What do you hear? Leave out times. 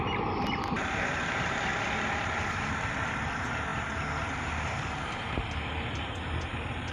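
Steady road noise from traffic, with a vehicle going by, fading slowly.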